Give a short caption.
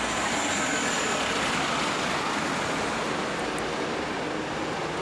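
Bus engines and street traffic.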